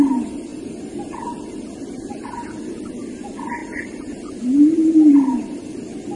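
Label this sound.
animal call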